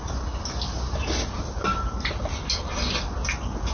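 Light, scattered clicks and clinks of a metal spoon and chopsticks against dishes while eating, with one clearer clink a little under halfway through.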